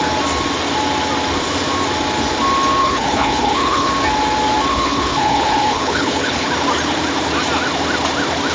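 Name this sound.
siren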